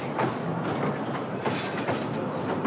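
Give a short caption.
Narrow-gauge geared steam locomotive working.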